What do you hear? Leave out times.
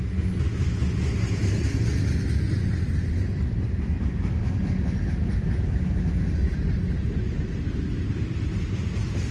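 Mixed freight train of hoppers, boxcars and tank cars rolling past close by: a steady, loud rumble of steel wheels on rail.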